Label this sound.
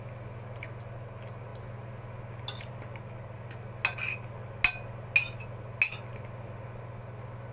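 cutlery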